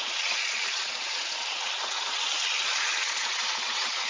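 Chicken tenderloins sizzling as they shallow-fry in hot oil in a frying pan, a steady crackling hiss.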